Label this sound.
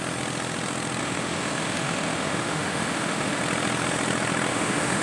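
tractor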